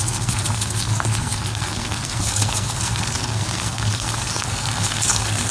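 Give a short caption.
Tomato sauce with meatballs sizzling in a nonstick frying pan, with a wooden spatula and metal tongs stirring and knocking against the pan in scattered clicks.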